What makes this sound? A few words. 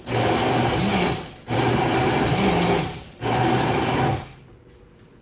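blender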